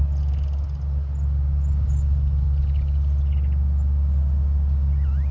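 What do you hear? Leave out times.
A steady low rumble runs throughout.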